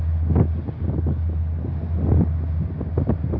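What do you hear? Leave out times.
Wind buffeting the microphone in irregular gusts on the deck of a ship under way, over a steady low drone and the rush of water along the hull.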